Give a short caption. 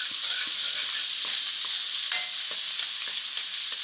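Onions and ginger-garlic paste sizzling in hot oil in a metal kadai, stirred with a metal spoon that scrapes round the pan.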